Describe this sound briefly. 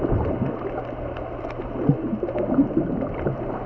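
Water sloshing and gurgling around a camera at or just under the sea surface, muffled, with scattered faint clicks.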